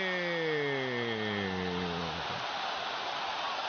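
A man's drawn-out cry sliding steadily down in pitch for about two and a half seconds, a commentator's reaction to a shot striking the post. It fades into the steady noise of a stadium crowd, which carries on alone.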